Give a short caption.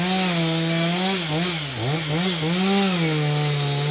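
Chainsaw running hard and cutting into black locust wood, its engine pitch sagging and picking back up many times as the saw loads in the cut and the throttle is eased and squeezed again.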